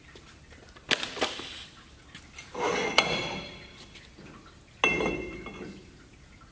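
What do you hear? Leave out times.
Cut pieces of steel tube clanking and scraping against the band saw's steel vise and table as they are handled.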